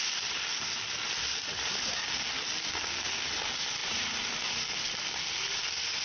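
Whole shrimp and rib meat sizzling in black steel pans over a wood fire: a steady frying hiss.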